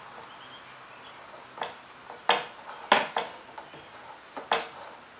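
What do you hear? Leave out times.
Handling noise of thread being wrapped onto a fishing rod blank on a wooden jig: a faint hiss.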